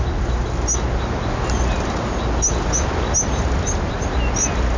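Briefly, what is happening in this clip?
A flock of vinaceous rosefinches giving short, high chirping call notes at irregular intervals over a steady low background hum.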